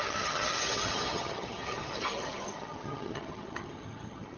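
Water poured from a small bowl into a steel pot of sugar, a loud splash that fades away over the first couple of seconds, followed by a few small clicks. The water is being added to the sugar for a sugar syrup.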